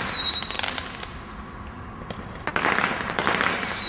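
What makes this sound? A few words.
firework cake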